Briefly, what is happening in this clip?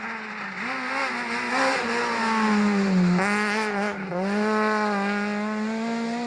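Rally cars at full throttle passing one after another, engines revving hard with pitch climbing and dropping through gear changes and braking. The passes are joined by abrupt cuts.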